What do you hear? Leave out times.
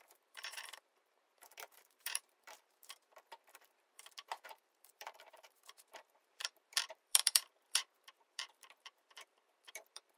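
Sparse, irregular light clicks and ticks.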